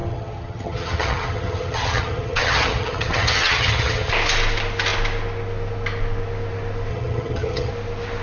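A sheet of paper being handled and unfolded, rustling and crinkling in a run of short bursts over a steady hum.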